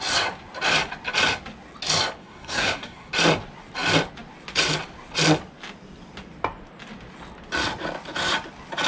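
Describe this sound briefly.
Turning tool cutting green silver birch on a foot-powered pole lathe.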